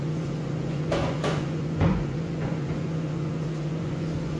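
Steady low electrical hum with two brief sharp clicks a little over a second in and a fainter one about two seconds in.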